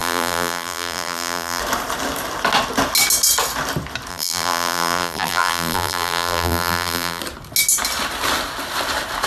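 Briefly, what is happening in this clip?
Small drainage stones poured through a makeshift bag funnel into a large 15 litre glass bottle, rattling and clinking against the glass in repeated bursts, with longer stretches of rushing noise as the stones slide down.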